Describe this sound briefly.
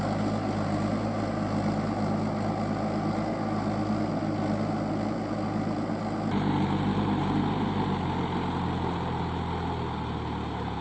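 Mahindra 475 DI tractor's diesel engine running steadily under load as it drags its cage wheels through paddy-field mud.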